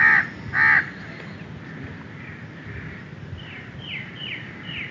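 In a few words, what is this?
crow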